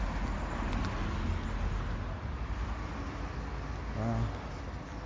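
Street traffic noise, a steady low rumble that is louder at first and slowly fades.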